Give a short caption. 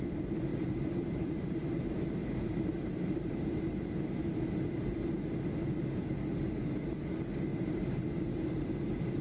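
Steady cabin noise of a Boeing 737-8200 in descent: the hum of its CFM LEAP-1B engines and the rush of air over the fuselage, heard from a seat over the wing.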